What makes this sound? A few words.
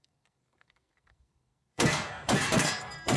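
rifle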